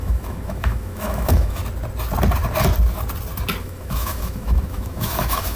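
Cardboard box being handled and opened by hand: knocks and scrapes of the flaps and sides, with a few low thumps, and a spell of rustling about halfway through.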